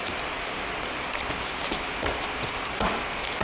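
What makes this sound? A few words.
paper punch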